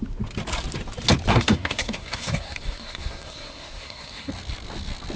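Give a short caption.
Handling noises aboard an inflatable boat while a fish is unhooked and the tackle sorted.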